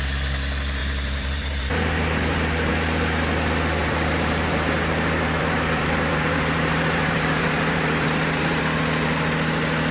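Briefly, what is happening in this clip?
New Holland T7060 tractor's six-cylinder diesel engine running steadily as the tractor drives across a field pulling an implement.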